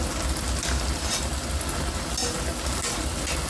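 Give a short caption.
Egg and bread frying in butter in a non-stick pan: a steady sizzle as the egg sets before it is flipped.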